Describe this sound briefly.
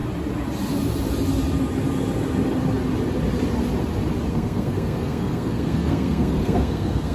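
RER B MI79 electric multiple unit pulling into the platform and braking to a stop.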